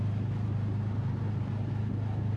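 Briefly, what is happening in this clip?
Autopia ride car's engine running steadily as the car drives along the guided track, a loud, even low drone picked up from a camera mounted on the car's hood.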